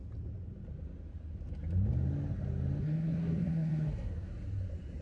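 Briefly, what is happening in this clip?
Ford Mustang SVT Cobra's supercharged 4.6-litre V8 running, heard from the open-top cabin.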